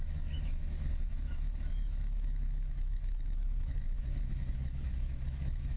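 Car engine running while driving, a steady low drone with road and wind noise, heard from inside the cabin.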